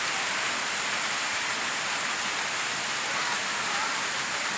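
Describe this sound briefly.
Heavy rain pouring steadily onto wet concrete and puddled ground.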